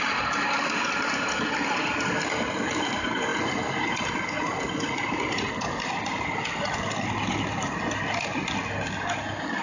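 A vehicle's motor running steadily at low speed with wheels rolling over asphalt, with a few light clicks.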